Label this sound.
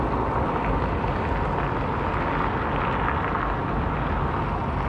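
boat engine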